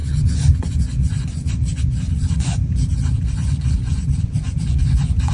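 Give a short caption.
Wooden pencil writing on a paper workbook page: faint, irregular scratching strokes, over a low steady background hum.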